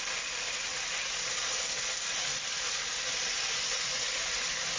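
Marinated slices of lean meat sizzling steadily as they stir-fry in a frying pan.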